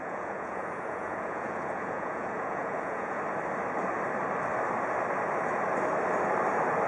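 A train running on the station tracks: a steady noise of wheels and running gear that grows gradually louder.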